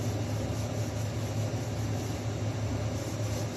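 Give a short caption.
Steady low hum with hiss: constant background machine noise in a small room.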